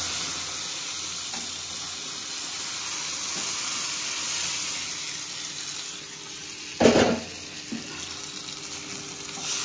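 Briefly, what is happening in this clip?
Cooked mung dal poured into hot oil and fried spices in a kadai.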